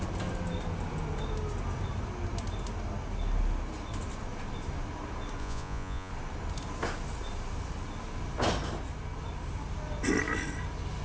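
Bus engine and cabin noise heard from inside a moving bus: a steady low rumble, with the engine note falling near the start. There is a low thump about three and a half seconds in, and a few sharp knocks or rattles in the second half.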